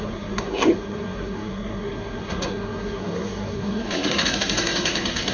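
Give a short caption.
Industrial lockstitch sewing machine: a steady hum with a few light clicks.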